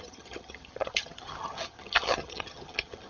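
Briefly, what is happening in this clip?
Close-miked chewing of a cream-filled bread roll: a steady run of wet mouth clicks and smacks.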